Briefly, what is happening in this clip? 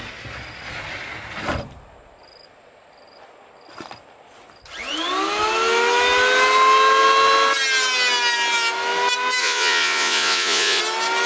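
A few wooden knocks as boards are handled.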